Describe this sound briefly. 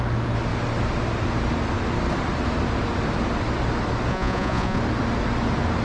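Steady low hum and rumble of an electric commuter train at a station platform.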